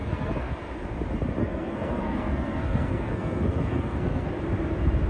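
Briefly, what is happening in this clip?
Jet engines of a Qantas Airbus A330 running as it rolls along the runway, heard from a distance, with wind buffeting the microphone.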